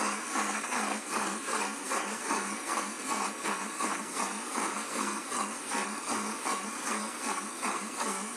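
Electric blender running loaded with chopped pieces of fresh coconut, grinding them into grated coconut. Its motor note rises and falls about twice a second as the chunks tumble against the blades.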